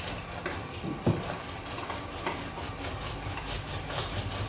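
Lemon half being twisted and pressed on a plastic hand juicer: faint squeezing with light clicks and taps, and one sharper knock about a second in.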